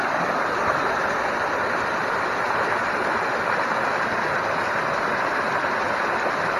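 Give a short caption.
Small woodland waterfall, a stream spilling over rock ledges into a shallow pool, making a steady rushing splash.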